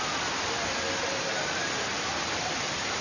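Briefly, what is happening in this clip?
Artificial waterfall pouring off a rock grotto into a swimming pool.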